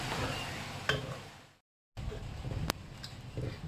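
A ladle stirring thin barley porridge in a metal pot: soft liquid swishing with a few light clicks of the ladle against the pot. The sound cuts out completely for a moment just before halfway.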